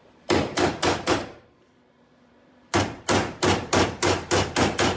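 Hammer striking the crumpled steel rear quarter panel of a Nissan S13, beating the damaged bodywork straight: four sharp blows, a pause, then a quick run of about ten blows at roughly four a second.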